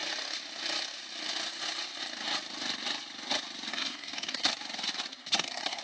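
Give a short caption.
Sport ATV engine revving hard as the rider wheelies past, its note rising and falling with the throttle, with a few sharp knocks along the way.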